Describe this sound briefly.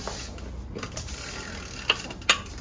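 Metal clicks and scraping of a pedal wrench and a pedal spindle being turned in a bicycle crank arm, with a handful of sharp, irregular clicks.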